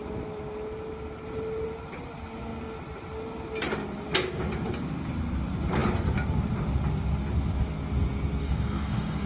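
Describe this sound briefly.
Heavy construction machinery at work: a diesel engine runs under varying load with a steady whine over it.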